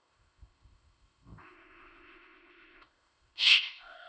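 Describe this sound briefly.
Two raspy, hissing calls.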